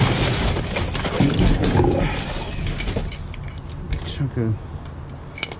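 Trash being rummaged by hand in a metal dumpster: plastic bags and packaging rustling and items knocking against each other, busiest in the first half, then quieter with a few sharp clicks near the end.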